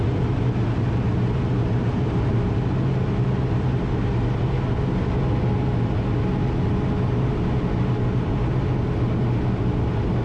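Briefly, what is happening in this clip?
Air Tractor 802 agricultural plane's turboprop engine and propeller running steadily in flight, heard inside the cockpit: a loud low hum with a fainter steady whine above it.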